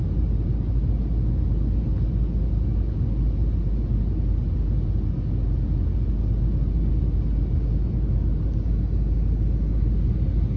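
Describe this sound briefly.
Steady low roar inside the cabin of an Airbus A320-family airliner: jet engines and airflow during the descent for landing.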